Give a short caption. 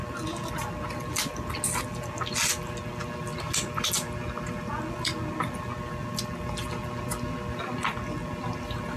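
Close-up eating sounds: scattered wet clicks and smacks of chewing and of fingers working shell-on baked prawns, coming irregularly over a steady faint hum.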